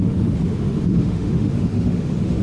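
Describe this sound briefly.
Steady rain falling.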